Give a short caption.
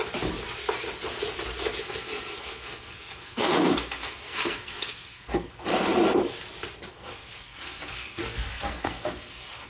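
Sheet of vinyl contact paper rustling and rubbing against a door as it is held up and pressed flat.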